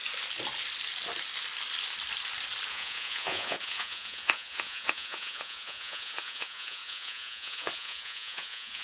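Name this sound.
frying fish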